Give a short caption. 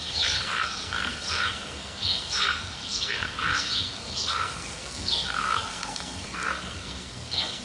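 Toco toucan calling over and over.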